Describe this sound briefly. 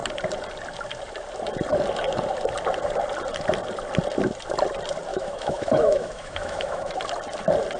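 Sea water heard through a camera held underwater: a muffled, steady sloshing and gurgling, with irregular soft knocks and swells as the swimmer moves.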